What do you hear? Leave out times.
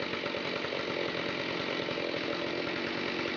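Stihl chainsaw cutting a log at full throttle.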